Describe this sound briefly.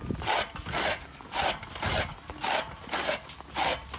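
Hand-cranked chaff cutter with an iron flywheel chopping green fodder.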